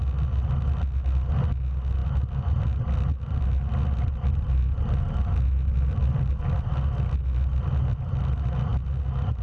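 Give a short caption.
Steady low wind rumble on the microphone, with tyre noise on asphalt, from a road bike riding at race speed in a group.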